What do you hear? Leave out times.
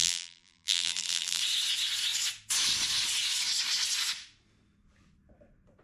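Compressed air from a handheld blow gun blasting dirt off a small-engine carburetor in three bursts.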